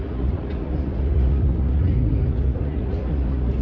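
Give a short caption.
Busy street ambience: a steady rumble of road traffic with a vehicle engine running nearby, and passers-by talking in the background.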